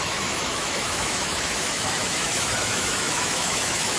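Steady, even rush of falling and splashing water from indoor water-park play features and slides.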